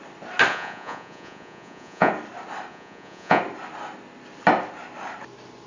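Kitchen knife cutting through a fresh bolete mushroom and knocking on a wooden cutting board: four sharp knocks over about four seconds, each followed by a softer scrape of the blade and slices. The cutting stops for the last couple of seconds.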